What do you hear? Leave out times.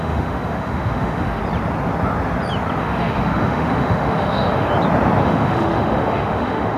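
Outdoor dawn ambience.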